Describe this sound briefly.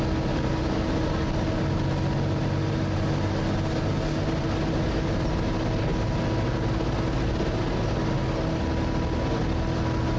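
Volvo B7TL double-decker bus's engine cooling fan whining steadily, the vacuum-cleaner-like 'hoover' whine, heard inside the passenger saloon over engine and road rumble.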